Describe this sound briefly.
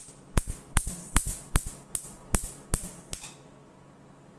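Tattoo-removal laser firing on the skin.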